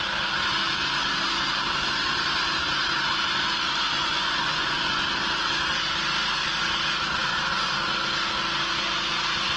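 Pressure washer running steadily: an engine drone with the hiss of the high-pressure spray over it.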